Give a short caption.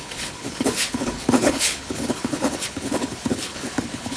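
Pen writing on a sheet of paper, scratching faintly in many short, irregular strokes as words are written out by hand.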